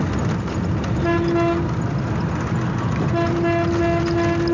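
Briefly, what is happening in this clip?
A vehicle horn sounding on one steady pitch.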